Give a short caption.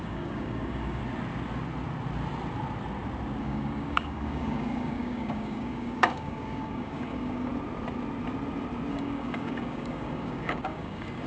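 Handheld electric blower running, blowing dust out of an open desktop computer case.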